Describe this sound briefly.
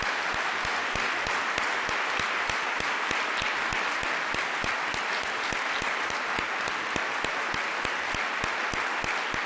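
A large audience applauding at length.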